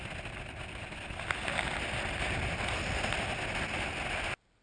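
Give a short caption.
Bass boat running at speed across open water, with heavy wind rush over the microphone and motor noise.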